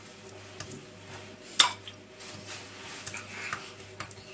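Metal spoon scraping and spreading raw ground-meat filling onto a round of rolled-out dough, with light ticks and one sharp clink of the spoon a little under two seconds in, over a steady low hum.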